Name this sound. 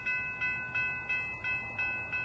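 crossing bell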